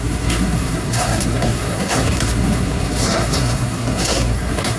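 A utensil scraping and clicking against a stainless steel skillet as a flour-and-fat roux with onions is stirred, in light irregular strokes about once a second.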